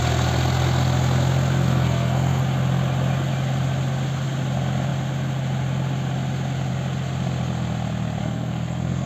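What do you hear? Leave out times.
John Deere tractor's diesel engine running steadily under load, working a rear implement through flooded paddy mud.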